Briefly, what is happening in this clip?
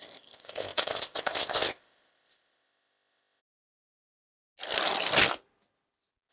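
A deck of Theory11 Red Monarchs playing cards dribbled from one hand into the other.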